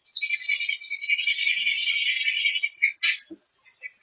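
Rapid back-and-forth strokes of a drawing tool scratching on paper, about eight strokes a second, as a page is shaded in, followed by a single short click near the end.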